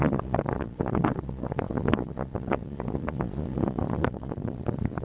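Wind buffeting the microphone in uneven gusts, a loud rumbling noise with frequent short flares.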